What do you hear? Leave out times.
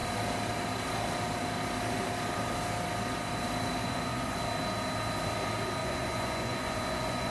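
LESHAN electric extrusion blow-moulding machine running a one-station test cycle: a steady machine hum with several high whining tones.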